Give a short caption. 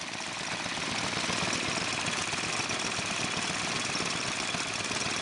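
Small vintage stationary engines running steadily, each with a fast, even putter of firing strokes, heard in several short clips that cut abruptly one to the next.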